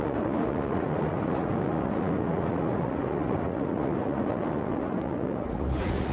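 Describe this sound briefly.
Steady rushing noise.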